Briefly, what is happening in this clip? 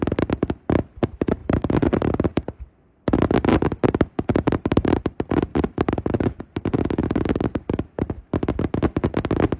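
Daytime aerial fireworks shells bursting into dense volleys of many small bangs.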